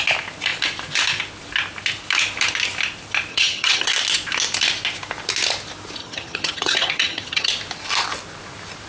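Foil stock-cube wrapper crinkling in irregular clusters of sharp crackles as it is unwrapped.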